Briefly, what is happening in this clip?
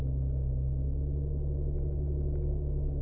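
Jeep engine running at low trail speed, a steady low drone whose pitch rises and falls a little with the throttle.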